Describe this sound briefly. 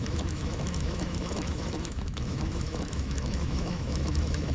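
Quantum Optix 60 fishing reel being cranked to bring in a hooked catfish: a steady mechanical ticking from the reel's gears.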